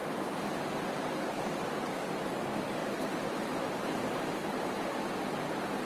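Steady rushing background noise with one sharp click near the end.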